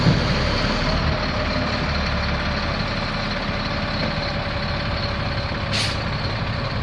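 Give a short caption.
Caterpillar 3126 inline-six turbo diesel of a Sterling LT7500 dump truck, running steadily at a constant speed.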